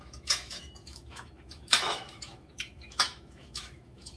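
Knife and fork clinking and scraping on plates as steak is cut and eaten: a handful of sharp, irregular clicks, the loudest about two seconds in.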